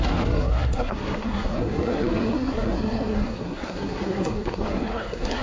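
Electric mountain bike riding down a dry dirt and gravel trail: steady tyre rumble over the loose surface and wind buffeting the camera microphone, with a sharp rattle about half a second in.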